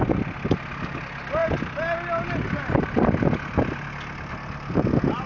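Diesel engine of a Case IH Farmall 45 compact tractor running at low revs with a steady low hum as the tractor pulls up and stops.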